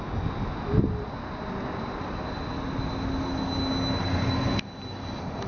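Battery-electric bus running at a stop and moving off, a thin steady high whine over road and traffic noise. A sharp click near the end, after which the sound drops a little.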